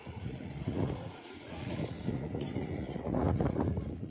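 A bus engine running close by, a low rumble that grows louder near the end.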